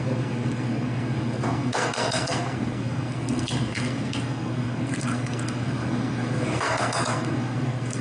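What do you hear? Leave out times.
Breakfast being made at a kitchen counter.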